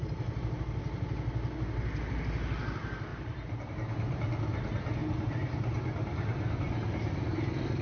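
Motor vehicle engine running steadily with a low road rumble; the engine note grows louder near the end.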